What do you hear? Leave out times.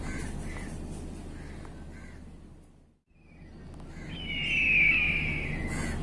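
Crow cawing outdoors over a low steady background hum.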